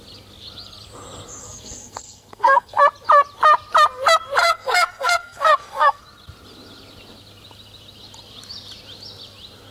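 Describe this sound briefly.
Turkey yelping.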